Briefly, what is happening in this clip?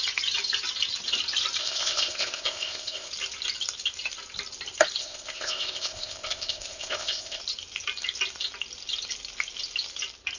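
A flour-tortilla chimichanga deep-frying in hot oil in an electric deep fryer.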